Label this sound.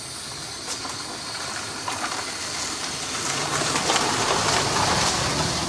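gas burner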